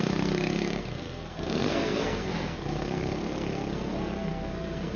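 Road traffic: motor vehicle engines running and passing close by, loudest in the first second, with one engine rising in pitch about two seconds in, then a steady engine drone.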